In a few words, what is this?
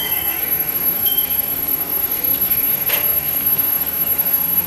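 noise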